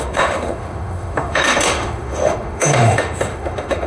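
Light metallic clinks and clatters of small metal parts or tools being handled, in three short clusters about a second apart, the last with a dull knock.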